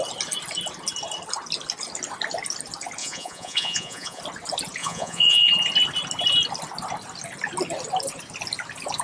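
Small electric fountain pump's jet spraying up and falling back into a water tank: a faint, fine patter of splashing drops. A thin, steady high tone sounds briefly at the start and again for about a second just past the middle, the loudest thing heard.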